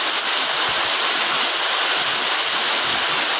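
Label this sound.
rain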